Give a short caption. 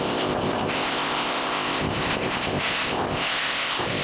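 Sea waves breaking and surging onto the shore, a steady loud wash, with wind buffeting the microphone.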